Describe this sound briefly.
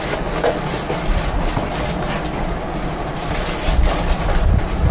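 Cardboard packaging and plastic wrapping handled while a stainless steel frying pan is unboxed.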